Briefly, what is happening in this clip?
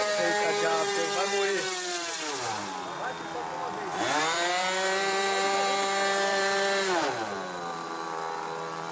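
Methanol-fuelled glow engine of an RC model airplane, held nose-up, revving up to a steady high-pitched full-throttle run.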